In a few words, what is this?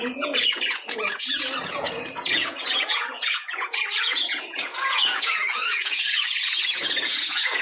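budgerigar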